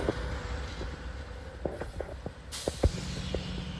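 Freight train rolling slowly past, led by a locomotive in Santa Fe warbonnet paint: a low rumble with a run of sharp clicks and knocks from the wheels on the rails. A steady low hum comes in about three seconds in.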